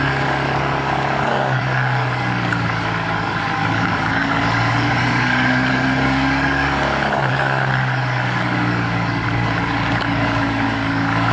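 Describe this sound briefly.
BMW F800GS parallel-twin engine under way. Its note climbs and drops back again and again as the throttle is opened and closed through a run of bends, over a steady rush of wind and road noise.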